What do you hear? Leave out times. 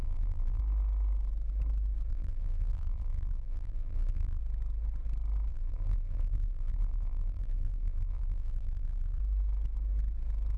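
4WD vehicle driving a rough dirt track, a steady low rumble of engine and tyres heard from a camera mounted on the vehicle.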